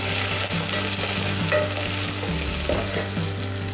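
Chopped onions sizzling as they fry in hot oil in a stainless steel pot, stirred with a steel slotted ladle that clicks against the pot now and then.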